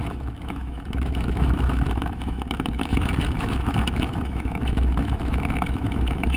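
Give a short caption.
Mountain bike descending a rocky, loose-stone trail: steady wind rush on the camera microphone with the tyres and frame rattling over the stones.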